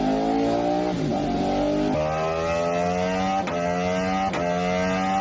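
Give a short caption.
Ducati V4 motorcycle engine accelerating, its pitch climbing steadily.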